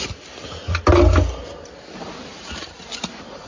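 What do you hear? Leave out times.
Split birch logs being loaded by hand into a ceramic tandoor on top of kindling: a handful of separate wooden knocks, three of them heavier, with light clatter of wood between.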